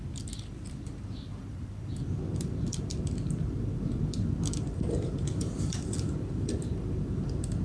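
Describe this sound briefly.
Light, irregular plastic clicks and snaps as a Transformers Masterpiece MP-39 Sunstreaker figure is handled and transformed, its parts clicking into place, with a few sharper snaps among them.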